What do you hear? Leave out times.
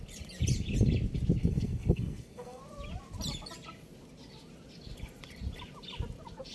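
Chickens clucking on and off, short calls scattered through, with sharp ticks here and there.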